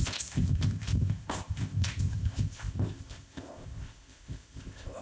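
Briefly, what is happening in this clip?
Muffled hoofbeats of a pony trotting on soft arena sand, a dull uneven thudding.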